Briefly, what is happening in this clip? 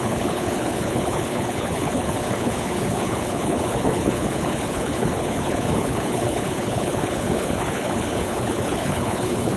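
Steady, unbroken engine hum with a hiss of noise over it and no change in pitch or level.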